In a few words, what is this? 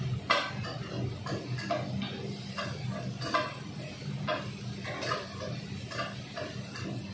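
wok stir-frying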